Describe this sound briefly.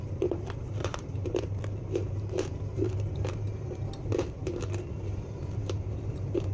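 Close-miked biting and crunching of crisp black chips.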